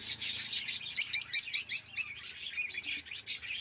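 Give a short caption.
A flock of lovebirds, rosy-faced lovebirds among them, chirping in rapid, high-pitched bouts, with short pauses now and then.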